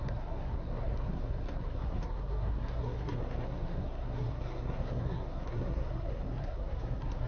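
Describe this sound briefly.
Steady low rumble of a bus's engine and road noise, heard from inside the passenger cabin, with a few light clicks or rattles.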